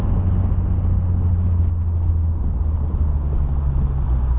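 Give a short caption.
Nissan 350Z's 3.5-litre V6 engine running under way, a deep low note that climbs and drops back several times as the revs change, with tyre and wind noise over it.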